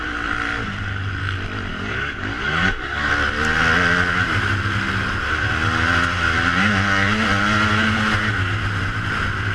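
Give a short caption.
Motocross bike engine heard onboard, revving up and dropping off again and again as it accelerates, shifts and rolls off for corners, over a steady low rumble.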